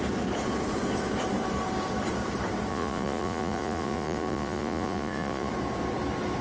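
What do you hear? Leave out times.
Diesel locomotives passing close by at a level crossing: engine drone and wheel rumble, with a steady high whine held over it, slowly fading.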